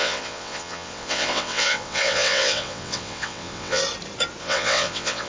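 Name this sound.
spoon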